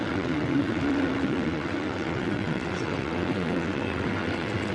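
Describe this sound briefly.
Train of vintage railway carriages and a goods van rolling past on the rails, a steady rumble of wheels on track with some clicking.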